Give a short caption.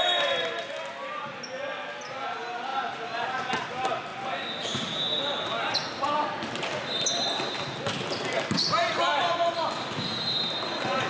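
Volleyball rally in a large, echoing sports hall: sneakers squeaking on the court floor again and again, sharp ball hits, and players and spectators shouting.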